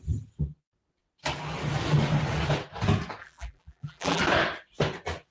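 Cardboard scraping and rustling as a large, double-boxed shipping carton is worked open, in a long stretch and then a short, louder burst with a few knocks between.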